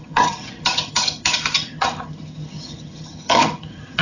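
Metal spoon scraping and tapping against plastic bowls while mayonnaise is spooned out, a quick series of small clicks in the first two seconds, then a louder knock about three and a half seconds in.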